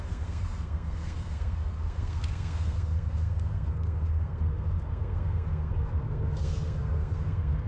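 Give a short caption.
Steady low outdoor rumble throughout.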